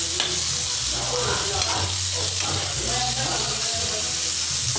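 Sliced onion rings sizzling as they fry in a wok, stirred with a spatula, with one sharp click about half a second in.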